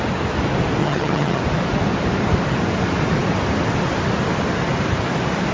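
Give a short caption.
Surf washing on a sandy beach: a steady, even rushing noise.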